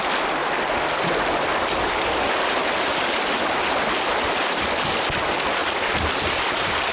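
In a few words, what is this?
river rapids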